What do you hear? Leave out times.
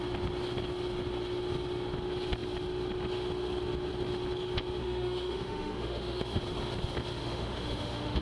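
Motorboat engine running steadily at speed, with rushing water and wind on the microphone.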